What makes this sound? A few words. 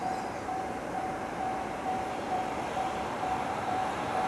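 crossing bell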